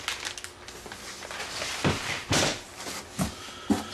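Cardboard box and plastic packaging being handled: rustling and crinkling, with several dull knocks against the box, the loudest a little over one and a half seconds in and again near the end.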